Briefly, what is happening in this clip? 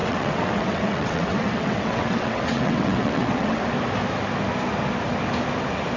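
Steady rushing noise during the ride down in an Otis hydraulic glass elevator, the car's running noise blended with the mall's fountain water.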